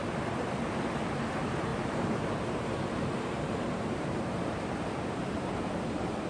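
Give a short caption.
Steady rushing of running water.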